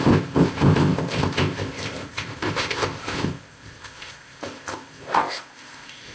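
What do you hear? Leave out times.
Removed car trunk parts, carpet, trim panels and hardware, being shifted about in a plastic tub.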